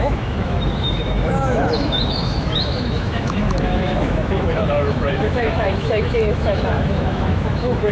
Soundscapes > Nature
Cardiff - Walk From Bute Park To Cardiff Castle
Cardiff, City, Citycentre, urban, fieldrecording